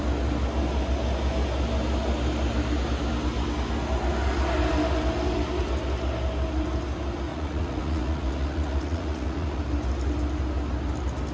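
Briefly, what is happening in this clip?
Amtrak P42 diesel locomotives idling: a steady low rumble and hum with a few constant tones over it.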